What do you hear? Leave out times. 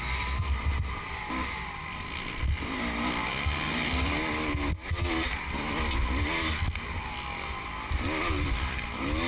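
Dirt bike engine revving up and falling back again and again as the rider works the throttle and shifts on rough, climbing ground. Wind buffets the microphone, and sharp knocks come from the bike jolting over rocks.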